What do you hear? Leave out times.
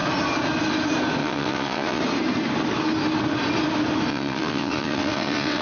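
Double-stack intermodal freight cars rolling past, a loud steady rumble and clatter of steel wheels on rail with a continuous hum.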